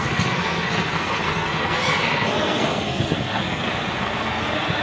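Heavy diesel engine running steadily close by, with a fast, even low beat.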